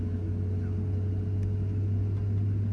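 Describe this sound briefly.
Boeing 737-700's CFM56 jet engines running at taxi power, heard from inside the cabin as a steady low drone.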